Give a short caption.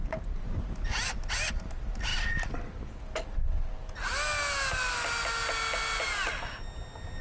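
Cordless drill-driver driving screws on a duplex receptacle in an electrical box: a few short motor bursts.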